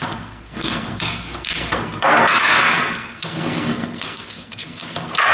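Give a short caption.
Flat screwdriver prying and scraping along the plastic cover of a laser printer fuser unit, with irregular rubbing scrapes and sharp plastic clicks as the cover's hooks are worked loose.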